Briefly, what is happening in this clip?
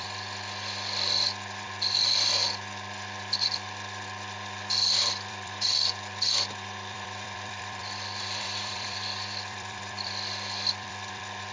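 Small lathe running with a steady motor hum while a hand-held turning tool cuts a small wooden spike, giving repeated short scraping bursts of wood being cut.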